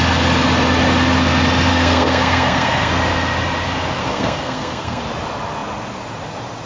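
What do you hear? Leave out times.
Kanto Railway KiHa 2406, a diesel railcar, pulling away.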